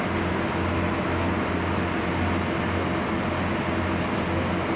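Passenger boat's engine running steadily, a low drone under a constant hiss of heavy rain and river water.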